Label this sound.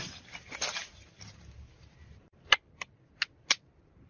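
charcoal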